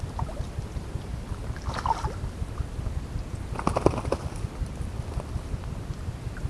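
A wet fishing net being hauled and handled by hand at the water's edge: a sharp click just after the start, a rustle about one and a half seconds in, and a quick cluster of taps and knocks about three and a half seconds in, over a low steady rumble.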